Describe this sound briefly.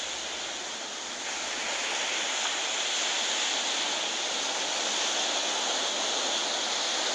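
Ocean surf breaking and washing up the beach, a steady rushing noise whose loudness changes abruptly a few times.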